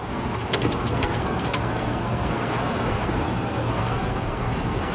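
Steady wind and water noise on open water, with a few light ticks about a second in.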